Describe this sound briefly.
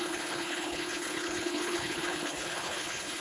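iRobot Roomba 614 robot vacuum cleaning a hardwood floor: a steady whir of its vacuum motor and brushes with a constant hum.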